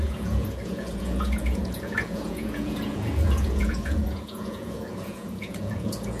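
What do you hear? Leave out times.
Wet kitchen handling noises: hands packing moist shredded cabbage-and-carrot filling into fried tofu pouches and setting them in flour batter.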